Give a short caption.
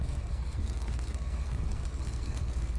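Electric arc welding crackling steadily along the seam of a 6 mm mild steel pile liner, over a steady low machine hum.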